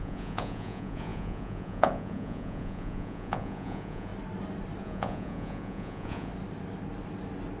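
A pen or stylus writing on the glass face of an interactive display board: faint scratching strokes with several short, sharp taps as the tip strikes the screen.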